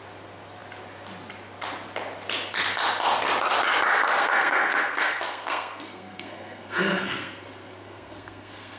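Hand clapping that starts with a few separate claps about one and a half seconds in, builds into quick, steady clapping for a few seconds, then dies away. A brief voice sound follows about six and a half seconds in.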